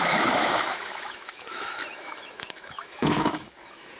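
A big carp thrashing free of the angler's hands at release, a loud splash and rush of water lasting about a second. A second, shorter splash of water comes a little over three seconds in.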